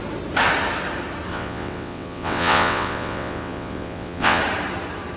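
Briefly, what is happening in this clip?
Light-gauge steel roll forming machine running steadily.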